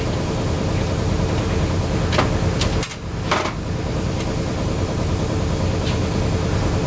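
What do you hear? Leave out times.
A steady background hum with a few light clicks of small metal carburetor parts and a hand tool being handled on a workbench, as a jet is taken out of an outboard carburetor.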